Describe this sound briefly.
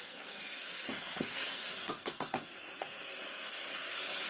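Potato and onion masala sizzling in oil in a pressure cooker while it is roasted and stirred with a wooden spatula.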